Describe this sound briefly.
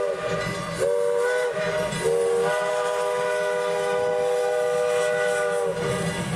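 Steam locomotive's three-chime whistle blowing the grade-crossing signal in long blasts with short breaks, each chord sagging in pitch as it cuts off, as the train approaches the crossing.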